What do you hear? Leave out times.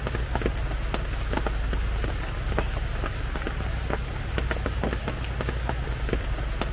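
Forest insects trilling: a fast, even, high-pitched pulsing that runs on unchanged, over a low steady hum.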